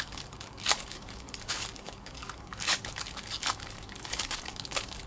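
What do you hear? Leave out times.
Hands handling trading cards and foil card packs: irregular clicks and snaps of cards being flicked and stacked, mixed with crinkling of foil wrappers.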